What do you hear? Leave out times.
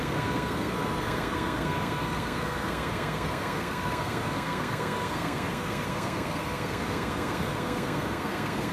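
Plastic film blowing machine running: steady machine noise with a constant high whine and a low hum.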